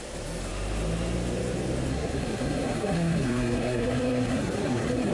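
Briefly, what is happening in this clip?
Car pulling away from a standstill, heard from inside the cabin.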